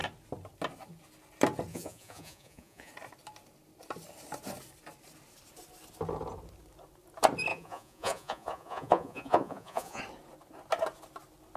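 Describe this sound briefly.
Gloved hands handling a new plastic coolant reservoir tank and working it onto its hoses: irregular knocks, clicks and rustles of hard plastic, some sharp.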